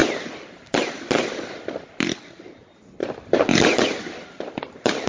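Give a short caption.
Fireworks going off.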